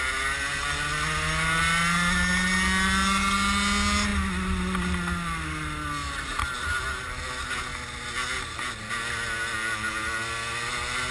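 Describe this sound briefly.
Racing kart engine heard onboard, its revs climbing as the kart accelerates and dropping away as it slows for corners.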